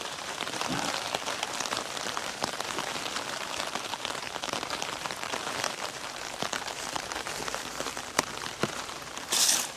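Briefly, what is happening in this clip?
Steady rain falling on a camouflage tarp overhead, with individual drops ticking sharply on the fabric.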